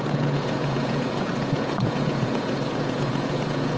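Steady background hiss with a faint low hum, broken by a single sharp click about two seconds in.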